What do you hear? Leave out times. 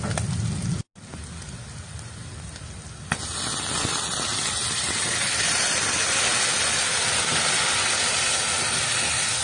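Chopped pork and vegetables frying in a pan, stirred with a wooden spatula.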